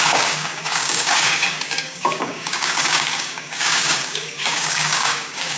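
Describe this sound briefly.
Eggshells being crushed by hand in a stainless steel frying pan.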